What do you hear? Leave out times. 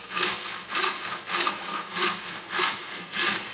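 Hand-sawing a wooden board with a Western handsaw with a 0.7 mm thick blade.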